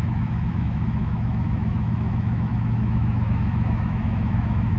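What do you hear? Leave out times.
Low, steady engine rumble with a deep hum, slowly growing louder.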